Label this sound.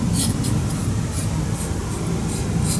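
paintbrush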